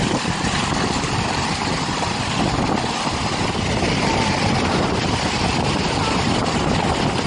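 Rough sea surf breaking and washing up a sandy beach, with strong wind buffeting the microphone in a steady low rumble.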